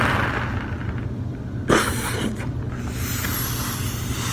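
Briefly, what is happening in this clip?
Latex balloon being blown up by mouth.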